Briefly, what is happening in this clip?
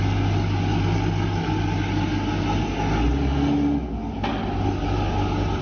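Supercharged LT4 V8 of a C7 Corvette Z06 fitted with a stage 2 cam, running at idle and low speed as the car is driven slowly onto the dyno.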